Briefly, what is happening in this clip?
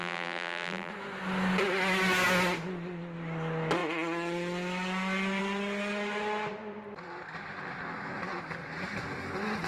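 Rally cars at full throttle on a special stage, their engines revving high and climbing through the gears, with the pitch dropping at each shift.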